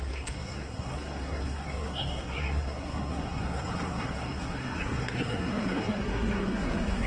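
Insects buzzing steadily, with a few short bird chirps, over a low rumble.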